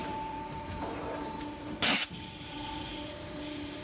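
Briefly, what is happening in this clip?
A 4-cavity HDPE extrusion blow moulding machine running.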